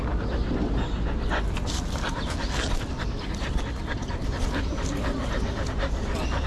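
Husky panting rapidly and steadily, close to the microphone of a GoPro hung on its collar, with a few sharp knocks about half a second, two and a half and three seconds in.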